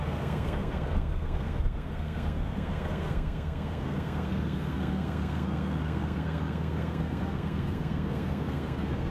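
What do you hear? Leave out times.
Volvo BM ST257 combine harvester running while threshing barley: a steady low machine hum under the noise of the threshing works.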